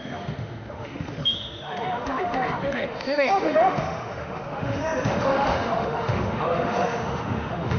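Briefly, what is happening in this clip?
Basketball bouncing on a hardwood court during play, with indistinct voices of players and onlookers calling out, echoing in a large sports hall.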